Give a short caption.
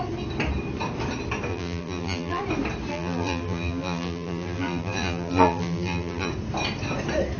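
Irregular clinking and knocking of house-lifting work: steel screw jacks being cranked and bricks being set under a concrete roof slab as it is raised.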